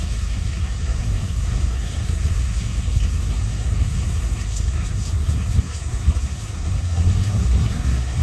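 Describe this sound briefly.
A steady low engine drone, typical of a lawn mower running at a distance.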